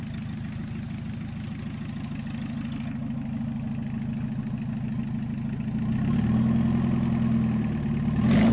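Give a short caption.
VW 1.6 diesel engine, out of the car, idling steadily.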